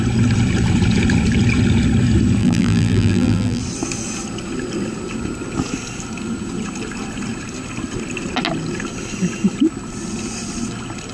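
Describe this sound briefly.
Underwater pool sound of scuba divers breathing through regulators.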